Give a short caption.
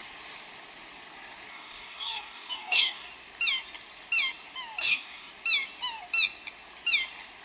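Mute swan cygnets peeping: a run of about nine short, high, falling calls over a soft steady hiss. After a break comes a low steady hum with faint crackling.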